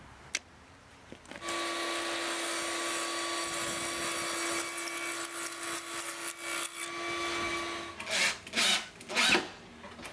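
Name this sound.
table saw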